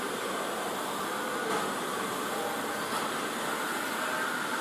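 Welding arc hissing steadily as the cap pass is laid around a stainless steel pipe joint.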